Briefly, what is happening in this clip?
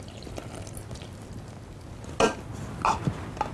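Water and oil poured together from a glass measuring jug and a plastic measuring cup onto flour in a glass bowl: a faint, quiet trickling pour.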